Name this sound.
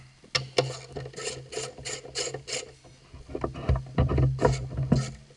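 ratchet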